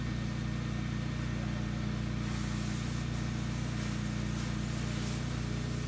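Sino Star S9 touchless car wash machine running: a steady low motor-and-pump hum, joined about two seconds in by a hiss of spraying water.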